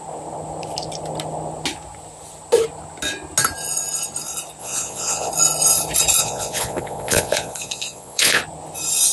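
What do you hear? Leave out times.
Hands opening a plastic toy cup and adding confetti sprinkles onto slime: scattered sharp clicks and knocks, with stretches of rustling, scratchy handling noise.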